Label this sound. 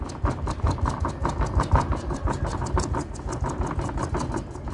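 sponge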